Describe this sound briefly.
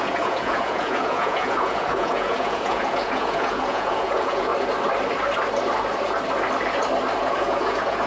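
Aquarium water circulation: a steady splashing, bubbling rush of water churning at the surface of a fish tank.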